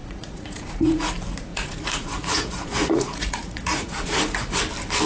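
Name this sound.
knife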